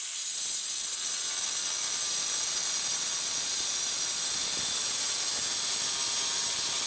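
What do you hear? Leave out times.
Hercules 4.5-inch angle grinder with a Lenox Metal Max blade.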